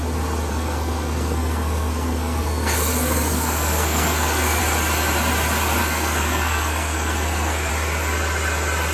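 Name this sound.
torch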